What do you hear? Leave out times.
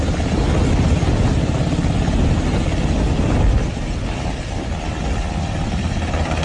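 US Navy H-60 Seahawk-type helicopter hovering close by, its rotor and turbine running loud and steady.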